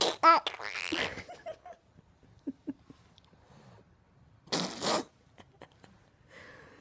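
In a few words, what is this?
child laughter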